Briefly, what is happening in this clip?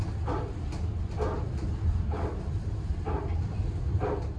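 Otis traction elevator ride.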